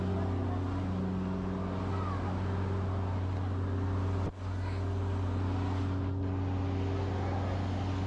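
A large engine running steadily at a constant speed, a deep even drone with a steady hum above it. The sound dips out for a moment about halfway through.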